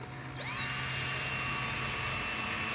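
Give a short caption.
Cordless drill driving a screw into a wooden board.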